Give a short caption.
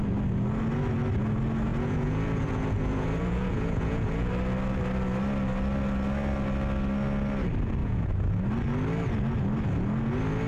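Superstock race car's engine at racing revs, heard loud from inside the cockpit.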